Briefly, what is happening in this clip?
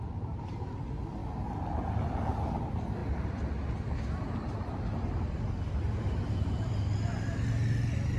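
Busy city street: motor traffic running past.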